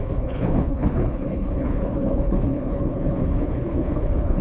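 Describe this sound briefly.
Moscow metro train heard from inside the car as it pulls away and picks up speed.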